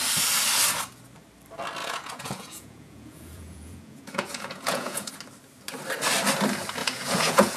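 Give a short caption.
Packaging being handled and unpacked: several bursts of rustling and scraping.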